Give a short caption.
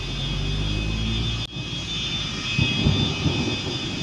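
An-148 airliner's twin turbofan engines whining steadily at low power as it rolls along the runway and taxis, with a low rumble beneath the whine.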